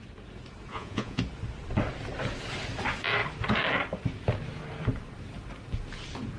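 A few taps on laptop keys, then a book picked up and handled with a brief rustle, and set down on the desk with a soft knock.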